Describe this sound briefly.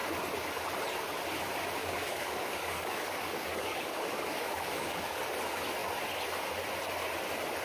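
Shallow stream flowing over rocks.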